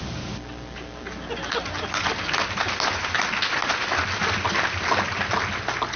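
Sparse hand clapping: sharp claps a little over two a second starting about one and a half seconds in, then softer scattered claps.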